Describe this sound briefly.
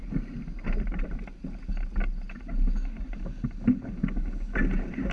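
Wind and water noise aboard a J/105 keelboat under sail: wind buffeting the microphone with a low rumble, and a rushing hiss of water along the hull that swells and eases. A few sharp knocks break through now and then.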